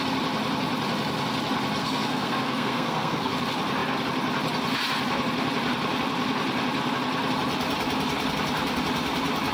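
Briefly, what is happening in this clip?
Engine-driven concrete mixer running steadily with its drum turning, its small stationary engine making a continuous even drone, with a few faint knocks.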